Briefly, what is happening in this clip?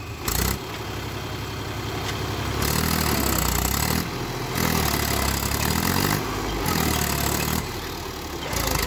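Mahindra 265 DI tractor's three-cylinder diesel engine labouring under heavy load, revving up and easing off several times as it strains to pull an overloaded dumper trolley stuck in soft soil.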